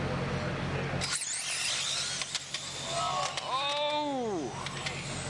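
Electric 1/10-scale RC drag car launching about a second in: a sudden burst of high motor whine and tyre noise as it runs down the track. Around three and a half seconds in, a pitched sound swells and then drops steeply in pitch.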